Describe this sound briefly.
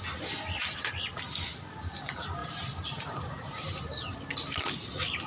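Birds chirping in the background, many short high chirps. A few sharp clicks cut through.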